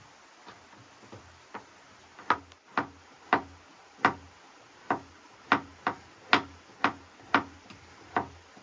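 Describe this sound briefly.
Chef's knife slicing a carrot on a wooden cutting board.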